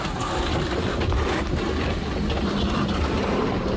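Automatic tunnel car wash heard from inside the car: spinning cloth brushes and water spray swish and slap against the windows and body over a steady low rumble, with a few short knocks.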